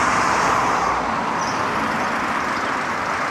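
A road vehicle passing close by, a steady rush of tyre and engine noise that is loudest about half a second in and slowly fades.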